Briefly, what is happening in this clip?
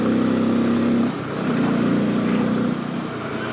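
Bajaj Pulsar F250's single-cylinder engine running steadily while the bike rides through town, with wind and road noise.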